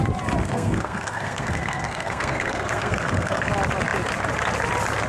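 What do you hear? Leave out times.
Crowd at the water's edge: many voices calling out.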